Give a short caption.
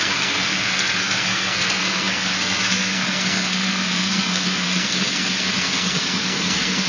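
N gauge model trains running on the layout: a steady hiss and rumble of wheels on the track, with a steady hum underneath and faint ticks.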